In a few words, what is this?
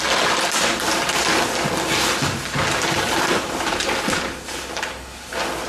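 plastic bag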